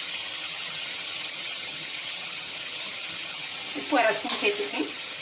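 Grated mango and carrot frying in oil in a steel kadai, a steady high sizzling hiss.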